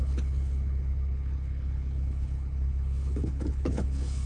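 Steady low hum of the Toyota Carina's 2.0 L 2C-T turbo-diesel idling. A few short rustles and knocks come about three to three and a half seconds in, as the trunk floor board and carpet are handled.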